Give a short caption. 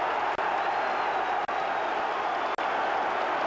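Football stadium crowd cheering and applauding a goal, a steady mass of voices and clapping.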